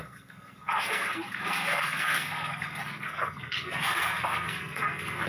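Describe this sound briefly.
Shallow water sloshing and splashing in a tarp-lined fish holding pond as a man wades through it and snakehead fish thrash.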